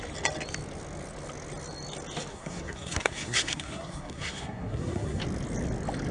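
Wind rumbling on the microphone over choppy lake water, with a few light clicks.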